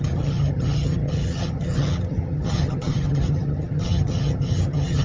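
Sharpie marker drawing on sketchbook paper: a run of short, faint strokes as rounded flower petals are outlined.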